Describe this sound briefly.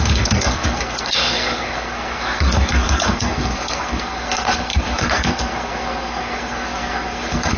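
Computer keyboard typing: several short bursts of keystrokes separated by pauses, as router commands are typed in.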